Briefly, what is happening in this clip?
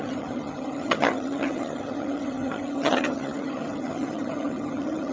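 JCB 3DX backhoe loader's diesel engine running steadily under load as the backhoe digs, with a few sharp knocks from the bucket and arm working the stony soil.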